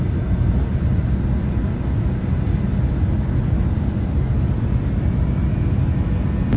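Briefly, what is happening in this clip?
Cabin noise inside a Boeing 787-10 airliner on final approach: a steady low rumble of engines and airflow.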